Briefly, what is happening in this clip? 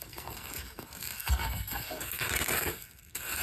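Crinkly black plastic packaging wrap crinkling and tearing as it is cut and pulled open with a small knife, in irregular crackles with a few louder snaps.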